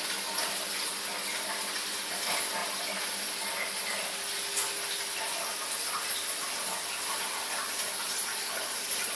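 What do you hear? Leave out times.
Reef aquarium's circulating water running steadily, a constant rushing and trickling over a faint, steady pump hum.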